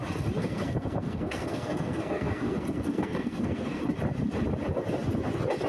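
Sri Lanka Railways Chinese-built diesel multiple unit running at speed, heard from its open doorway: a steady loud rumble of wheels on rail with occasional knocks.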